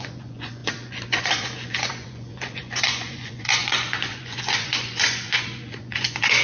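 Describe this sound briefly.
Hard seafood shells being cracked and snapped open by hand to get at the meat.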